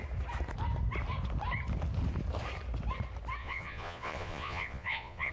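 Young podenco hounds giving tongue in the brush, a rapid overlapping string of short high-pitched yelps several times a second: the pack baying as it follows a scent trail. A low rumble of movement through the scrub runs underneath.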